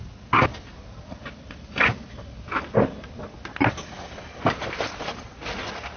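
A few light, sharp knocks and clicks, roughly a second apart and loudest just before four seconds in, from a small circuit board and soldering tools being handled on a work table; a faint hiss follows near the end.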